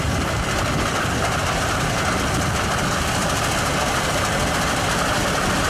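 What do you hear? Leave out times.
Case IH 9230 Axial-Flow combine harvester running under load while cutting wheat.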